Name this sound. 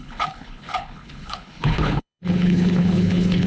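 frying pan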